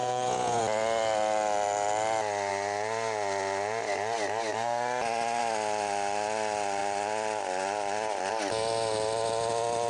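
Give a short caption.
Two-stroke chainsaw running under load, ripping lengthwise through a bengkirai hardwood slab; the engine note keeps wavering up and down as the chain bites and eases in the cut.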